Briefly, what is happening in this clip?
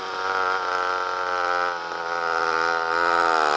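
Vintage two-stroke kart engine heard onboard under racing load.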